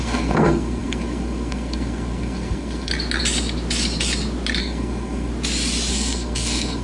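Aerosol spray can of flexible vinyl-and-fabric coating hissing in several short spurts, then one longer steady spray near the end. A soft thump about half a second in.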